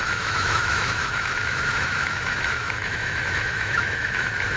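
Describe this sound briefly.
Metal-working lathe running and cutting metal, with a steady whine from the cut over the hum of the motor.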